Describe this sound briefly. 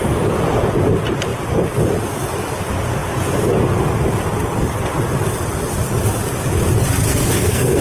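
BMW R1150R's flat-twin engine running on the road as the bike is ridden past, mixed with road traffic and wind on the microphone.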